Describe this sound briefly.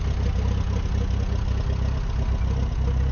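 1952 Case VAC tractor's four-cylinder gasoline engine running steadily at low revs while the tractor is driven.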